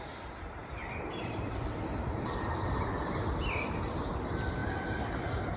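Outdoor ambience: a steady low hiss with a few faint, short bird chirps scattered through it.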